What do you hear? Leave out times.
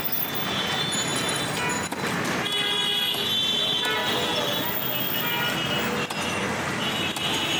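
Busy roadside market ambience.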